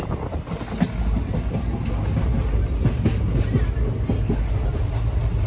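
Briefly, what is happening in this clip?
A passenger train on the move, heard from inside a coach with open windows: a loud, steady low rumble of the wheels on the rails with irregular clicks and rattles.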